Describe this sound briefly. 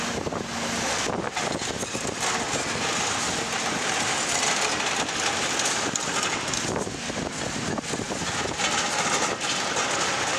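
Cat 340SB demolition excavator's diesel engine and hydraulics working under load while its Cat MP 345 multi-processor jaws crush concrete, with continual cracking, grinding and clattering of falling rubble.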